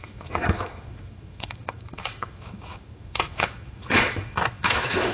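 Light clicks and crinkling of a plastic rhinestone border strip being handled and worked between the fingers, with one sharp click about four seconds in, followed by a stretch of rustling.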